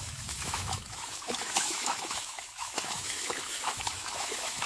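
Hands groping in shallow muddy water in a flooded rice field: irregular small splashes, squelches and sloshing as the hands feel through the mud for fish.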